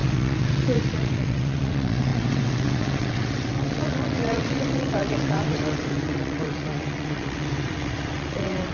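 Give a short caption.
Road traffic crossing the tracks on a wet road: car and pickup engines with tyre hiss on the wet pavement, swelling and fading as vehicles pass.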